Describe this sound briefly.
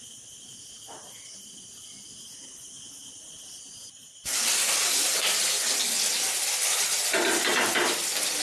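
Crickets chirp steadily in a high, rapidly pulsing drone.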